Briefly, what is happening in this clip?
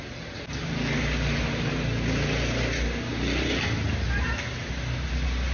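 Low, steady rumble of a vehicle engine.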